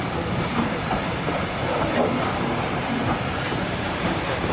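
Heritage passenger coaches rolling past on the track, with a steady rumble and wheels clicking over the rail joints. A brief hiss comes about four seconds in.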